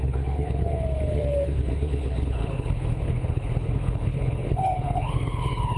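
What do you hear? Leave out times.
Motorcycle engine running at slow parade pace.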